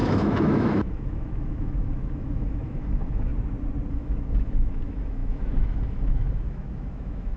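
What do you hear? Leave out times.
Car road noise while driving at highway speed.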